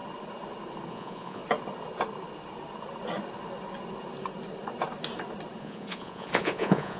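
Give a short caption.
Scattered light clicks and taps of small plastic toy parts being handled: a toy car's plastic motor-and-gearbox chassis turned and worked in the hands, over a faint steady room hum. The clicks come singly and in small clusters.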